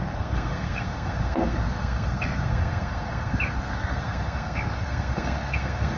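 A bird giving short, slightly falling chirps about once a second, over a faint low rumble, with a single click about one and a half seconds in.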